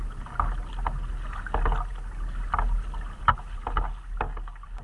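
Kayak paddle strokes dipping and splashing in calm lake water, a stroke about every half second to second, over a steady low rumble.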